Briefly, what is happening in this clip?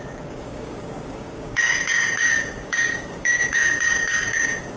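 Pet parrot calling in its cage.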